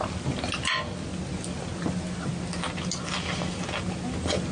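Close-up eating sounds: wet chewing and small mouth clicks as a soft-boiled egg and broccoli are eaten, with one sharper click about a second in.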